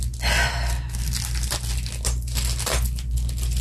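Clear plastic packaging crinkling and tearing in irregular crackles as it is handled and pulled open by hand, with a louder rustle about half a second in.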